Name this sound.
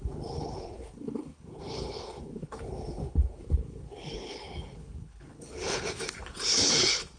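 cat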